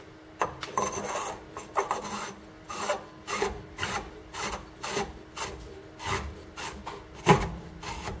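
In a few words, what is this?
hand tool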